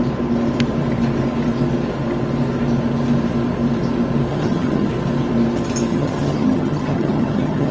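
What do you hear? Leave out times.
Steady low hum of room tone with a faint steady high tone, unchanging throughout, with a few faint clicks.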